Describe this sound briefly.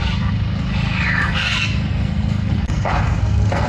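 Steady low rumble of street traffic.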